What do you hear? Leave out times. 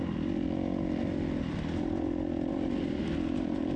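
KTM four-stroke dirt bike engine running under a rider, its pitch rising and falling as it is revved on and off the throttle.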